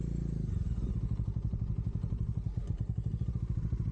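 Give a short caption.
Motorcycle engine running as the bike moves off.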